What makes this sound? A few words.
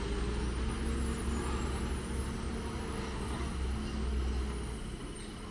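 truck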